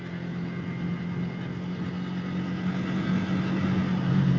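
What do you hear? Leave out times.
Yamaha Vixion's single-cylinder four-stroke engine running under way.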